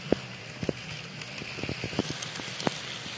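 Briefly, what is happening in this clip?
N scale model freight train of tank cars rolling along sectional track.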